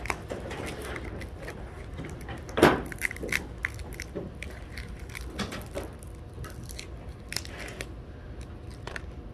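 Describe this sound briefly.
Scattered small clicks, taps and rustles of objects being handled.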